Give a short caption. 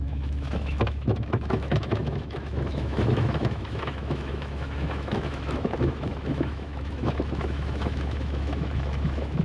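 Jon boat's outboard motor running steadily while trawling.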